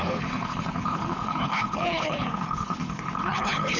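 Engine of a small youth dirt bike running at a steady, even throttle, heard at a distance, with voices talking over it.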